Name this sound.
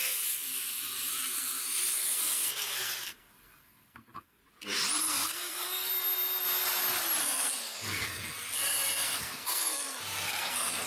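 angle grinder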